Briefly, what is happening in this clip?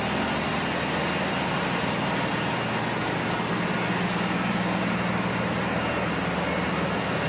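Ship's engine room machinery running: a loud, steady drone with a constant low hum, unchanging throughout.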